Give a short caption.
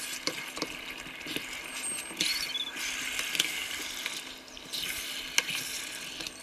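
Chicken pieces sizzling in spices in a stainless steel pot, with sharp knocks and scrapes from a wooden spoon against the pot as it is stirred. Watery, liquid sounds join the sizzle as tomato and water go into the pot.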